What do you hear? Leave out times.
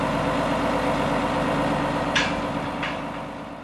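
A crane truck's diesel engine idling steadily, with a few sharp clinks from the lifting chains and hook.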